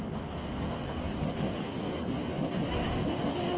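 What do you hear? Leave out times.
A Nankai Koya Line stainless-steel commuter train runs into the station, its rumble growing louder as it nears.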